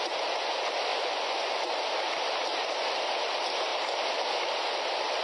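Heavy rain falling steadily, an even, unbroken hiss with no let-up.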